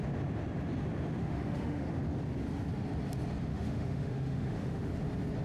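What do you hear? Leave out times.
Chicago 'L' Blue Line rapid-transit car running on the elevated structure, heard from inside the car: a loud, steady rumble of wheels on rail.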